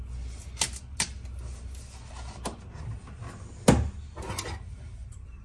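Scattered clicks and taps of hands working self-adhesive tape along a bare metal floor panel, with one louder knock about three and a half seconds in, over a steady low hum.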